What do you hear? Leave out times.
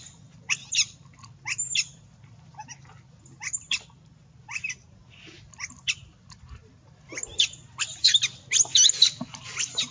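Baby monkey squealing in short, high-pitched cries, repeated over and over with short pauses.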